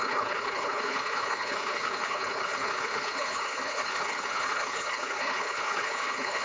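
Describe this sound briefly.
Drill press running with a twist bit drilling holes through a bar of 1084 high-carbon steel, a steady machine whine with the bit cutting.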